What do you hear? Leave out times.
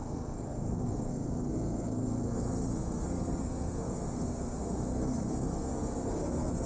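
Motorcycle engine running at a steady cruise with road and wind noise, easing slightly in level now and then.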